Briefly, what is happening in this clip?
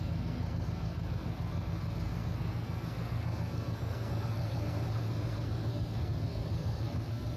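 1972 Chevrolet Impala's engine idling steadily.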